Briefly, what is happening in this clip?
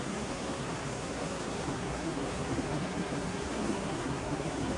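Ocean surf, wind and rain blended into a steady, even rush of noise, with no single wave or gust standing out.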